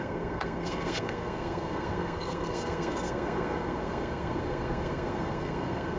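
Steady engine drone with a sharp click about half a second in, followed by a few fainter clicks.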